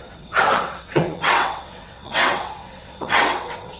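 A man breathing hard from the exertion of Navy SEAL burpees: loud, forceful breaths about once a second, with a short knock a little over a second in.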